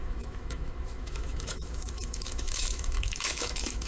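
Foil wrapper of a 2017-18 Panini NBA Hoops trading-card pack crinkling and tearing as it is opened, in crackling bursts over the last second and a half. A couple of faint clicks come before it.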